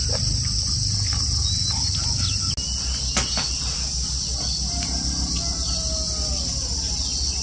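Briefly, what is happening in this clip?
Steady, high-pitched chorus of insects.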